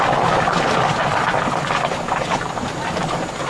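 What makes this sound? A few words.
tyres on gravel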